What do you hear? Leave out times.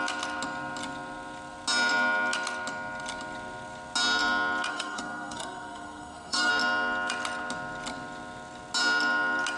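Black Forest dumpling eater automaton clock running.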